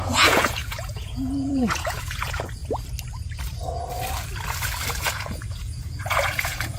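Rustling, splashing movement through wet undergrowth in several short bursts, with a dove giving one low falling coo about a second in.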